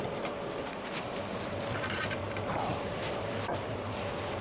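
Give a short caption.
Lengths of softwood stud timber being handled and laid on a concrete floor: a few sharp wooden knocks.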